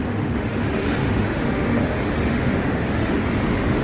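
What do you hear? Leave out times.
Steady city street traffic noise: cars and other vehicles driving past on the road.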